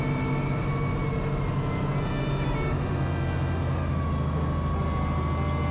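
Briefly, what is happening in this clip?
John Deere wheel loader's diesel engine working hard under load as the bucket pushes snow.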